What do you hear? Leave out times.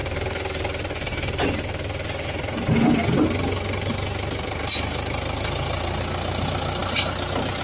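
Mahindra Yuvo tractor's diesel engine running steadily at low revs while it pulls its raised tipping trailer forward, with a few short knocks and clanks over it.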